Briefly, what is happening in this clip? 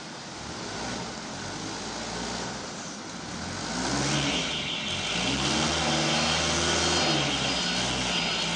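Linde forklift engine revving up and settling back several times as the truck drives and works its hydraulic paper roll clamp.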